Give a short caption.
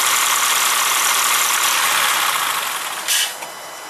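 A car on the move: steady road and engine noise.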